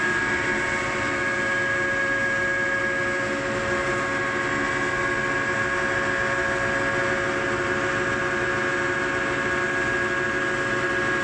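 Pellet mill running: a steady, loud mechanical hum with a constant whine of several held tones and no change in pace.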